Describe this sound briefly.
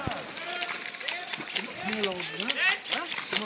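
Several players shouting over one another, with scattered sharp cracks of airsoft guns firing throughout.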